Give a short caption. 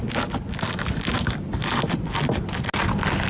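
Pink foam-bead slime being squeezed and kneaded by hand, the beads crunching and crackling in dense rapid clicks.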